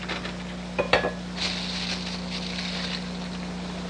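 A large spoon knocks against a skillet about a second in with a short metallic ring, then scrapes through simmering tomato sauce, hissing for a second or two, over a steady low hum.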